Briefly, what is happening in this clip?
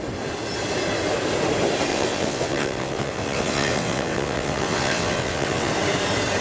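Cars of an intermodal freight train rolling past close by: a steady rumble of steel wheels on the rails with repeated clickety-clack as the wheels cross the rail joints.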